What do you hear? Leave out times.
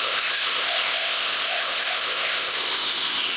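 Handheld angle grinder with a red abrasive wheel working a steel knife blade: a loud, steady, harsh grinding.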